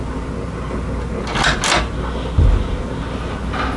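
Two sharp clicks about a quarter second apart from the pull-chain switch of a bare-bulb attic light being pulled, turning the light on. A soft low thump follows about a second later.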